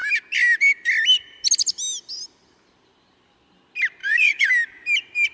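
A songbird singing two phrases of quick, varied whistled notes, the first near the start and the second about three and a half seconds in.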